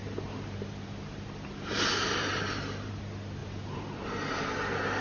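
A person breathing out hard through the nose: a sudden exhale about two seconds in, then a longer, softer one near the end.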